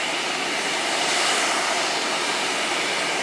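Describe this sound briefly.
McDonnell Douglas MD-11 freighter's three jet engines at takeoff power, a steady jet noise as the aircraft lifts off and climbs away.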